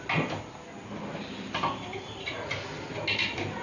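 Light metallic clicks and taps of a soldering iron and pliers against the inverter welder's circuit board and heatsink as a diode is pushed in and soldered: about half a dozen short clicks at irregular intervals.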